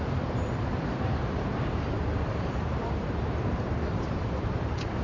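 Steady city street ambience: a low, even rumble of road traffic, with a couple of faint sharp clicks a little past four and a half seconds in.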